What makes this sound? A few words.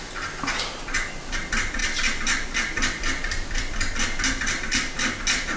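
cotton bud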